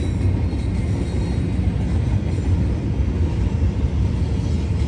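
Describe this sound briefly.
Double-stack intermodal freight train rolling past.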